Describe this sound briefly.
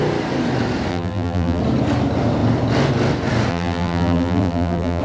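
Motorcycle engine running steadily while riding.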